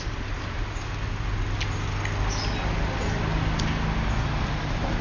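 Steady low engine rumble of road traffic, with a few light clicks of a metal spoon against a ceramic soup bowl.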